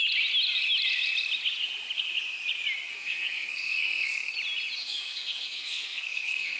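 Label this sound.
birds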